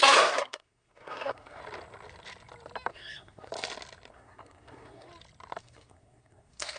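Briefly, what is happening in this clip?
Hands stirring live snails in a plastic basin of water.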